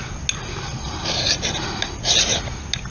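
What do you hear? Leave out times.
A ferrocerium rod scraped again and again with a knife.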